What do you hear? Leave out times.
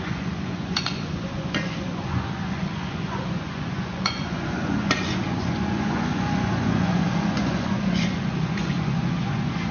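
Metal spatula clinking and scraping against the wok and plate as a stir-fry is served out.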